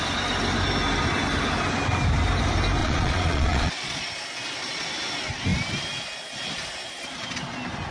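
Steady, loud power-tool noise on steel. About three and a half seconds in it cuts to a quieter electric drill whining and changing pitch as it bores through a steel truck chassis rail.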